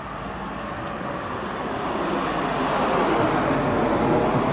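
Motor vehicle going by, an even rush of engine and road noise that grows steadily louder as it approaches.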